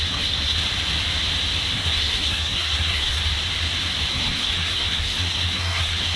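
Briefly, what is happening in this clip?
Nissan Z sports car driving at speed: a steady, loud rush of wind, road and engine noise with no distinct gear changes or revving.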